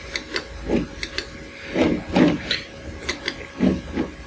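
A string of short sharp clicks, a few a second, from the controls of a grandMA1 lighting console being pressed while colour presets are picked.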